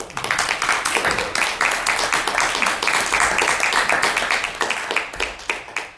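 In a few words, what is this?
applause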